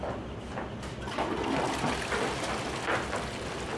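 Water rushing steadily, building from about a second in, with a few knocks and bumps over it.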